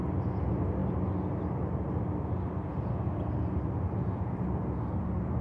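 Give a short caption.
Indistinct, low talk over a steady low rumble of outdoor background noise.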